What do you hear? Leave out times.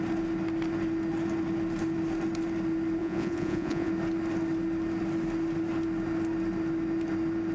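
Airliner jet engines heard from inside the passenger cabin while taxiing: a steady hum with a constant whine.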